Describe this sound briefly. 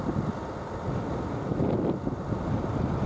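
Wind buffeting the microphone: a gusty low rumble that swells and eases irregularly.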